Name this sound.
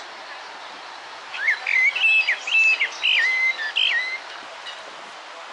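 bird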